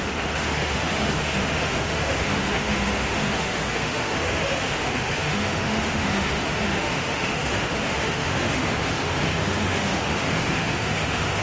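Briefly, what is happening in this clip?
Heavy rain falling steadily on a wet street, a constant hiss. Now and then there is a low engine hum from vehicles passing on the wet road.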